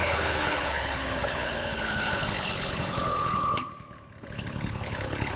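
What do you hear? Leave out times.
Two-stroke petrol cut-off saw with a 300 mm blade and water feed cutting a curve in a hard limestone paving slab. The engine's revs drop and recover again and again as the blade bites into the stone.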